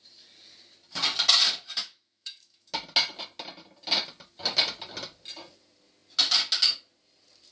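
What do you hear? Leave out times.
Plates and cutlery clattering and clinking in repeated bursts as they are handled during washing up.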